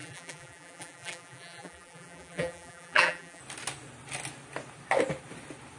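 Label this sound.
spoon and wok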